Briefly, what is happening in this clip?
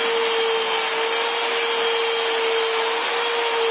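Handheld angle grinder fitted with a buffing pad running at a steady speed, its motor whining at one constant pitch over the hiss of the pad dry-buffing a polished marble wall.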